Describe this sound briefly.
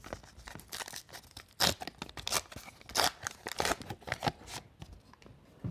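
Foil wrapper of a 1990-91 Upper Deck hockey card pack being torn open by hand.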